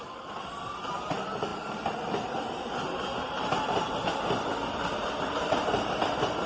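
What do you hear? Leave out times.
R160B subway train with Siemens propulsion: its traction motor whine rises in pitch as the train picks up speed. The sound grows steadily louder.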